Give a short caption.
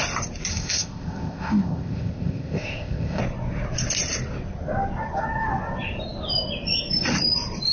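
Kittens pouncing on toys in a cardboard box: cardboard rustling and scraping, with three bursts of small toy bells jingling.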